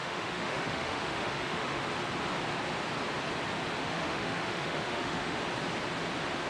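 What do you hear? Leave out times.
Steady, even rushing noise with a faint low hum underneath, from machinery in an enclosed train shed where an electric commuter train stands idling.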